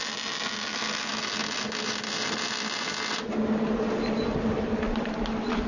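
Electric arc welder crackling while a bead is run on a steel tube bumper, for about three and a half seconds, then the arc stops. A steady low hum runs underneath.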